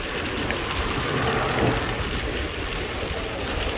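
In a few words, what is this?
mountainboard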